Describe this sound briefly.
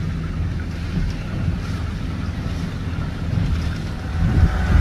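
Shanty boat's motor running steadily underway, with wind buffeting the microphone and water washing past.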